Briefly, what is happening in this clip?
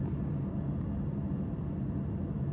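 Steady drone of an aircraft in flight on its approach to land: engine and airflow noise, heaviest in the low range, with a few faint steady tones above it.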